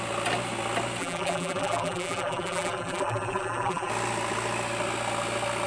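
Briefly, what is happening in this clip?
JCB backhoe loader's diesel engine running steadily, with rattling and a few sharp metallic knocks from the machine.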